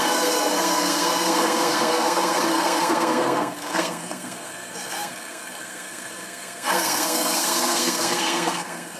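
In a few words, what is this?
wood lathe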